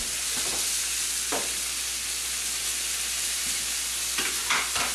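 Venison roast searing in a hot pan: a steady sizzle, with a few faint knocks.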